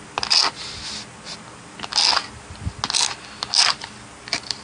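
A plastic gift card used as a nail-stamping scraper, dragged across a metal stamping plate in four quick scrapes to clear the excess glitter polish off the engraved image.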